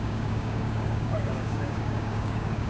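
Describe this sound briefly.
BMW convertible soft top retracting: the roof mechanism runs with a steady, even hum while the top folds back.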